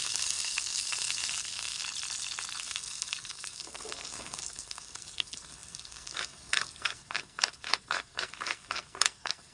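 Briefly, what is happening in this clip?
Steaks sizzling on a cast-iron grill.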